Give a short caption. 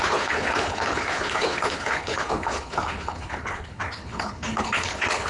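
Audience applauding.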